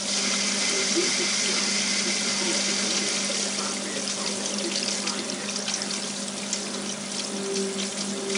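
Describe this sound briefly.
Aquarium water trickling and splashing, as from a filter return, over a steady low hum.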